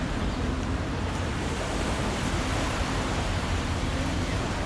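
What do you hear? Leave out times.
Steady rush of wind and river water with a low steady hum beneath it from a large container ship passing close by.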